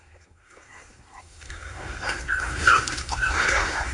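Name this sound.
dog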